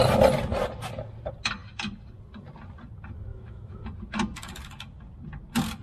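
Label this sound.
ratchet wrench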